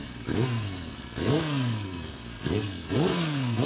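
Motorcycle engine being revved in a series of quick throttle blips, each rising sharply in pitch and falling back, about six in all, coming faster near the end.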